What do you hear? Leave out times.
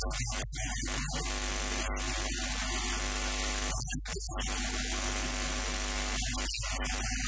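Steady electrical mains hum with a buzz of evenly spaced overtones, constant in level.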